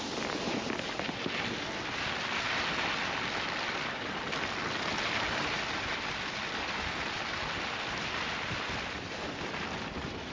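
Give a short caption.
Ford Bronco driving over snow and a gravel track: crackling tyre and road noise mixed with wind rushing over the microphone.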